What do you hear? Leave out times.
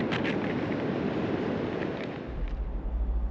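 Wind rushing over the microphone on an open beach.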